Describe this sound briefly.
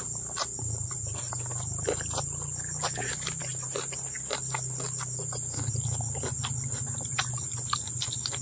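Close-miked wet chewing and lip-smacking of a man eating rubbery boiled cow skin: many small clicks throughout.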